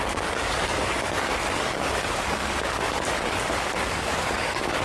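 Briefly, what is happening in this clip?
Steady rain falling on a tarp, with many single drops striking as sharp taps throughout.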